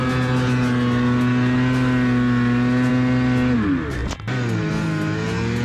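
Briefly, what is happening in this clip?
Two-stroke snowmobile engine held at high revs while the sled pushes through deep powder.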